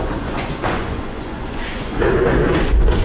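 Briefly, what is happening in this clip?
Objects being handled on a tabletop out of view.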